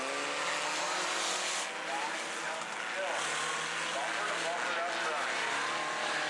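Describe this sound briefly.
Sport compact race cars' engines running on a dirt oval, several engine notes rising and falling as the cars circle.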